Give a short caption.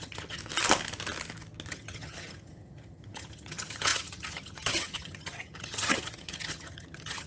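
Foil trading-card pack wrappers (Panini Mosaic basketball) crinkling and tearing as they are ripped open by hand, in a run of short crackly bursts.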